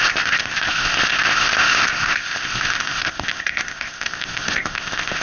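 Steady rain falling through the forest, with frequent sharp, irregular taps of raindrops striking the GoPro's housing.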